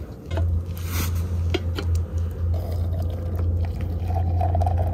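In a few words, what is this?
pouring water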